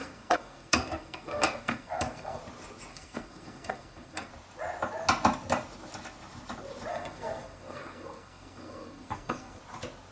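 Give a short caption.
Close-up handling noise: irregular clicks, taps and rustles as the camera is handled and fingers work at the plastic wiring terminals of an inverter drive.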